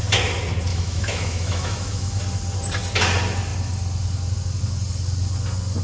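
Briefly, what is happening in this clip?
A steady low hum with scattered short clicks and chirps over it.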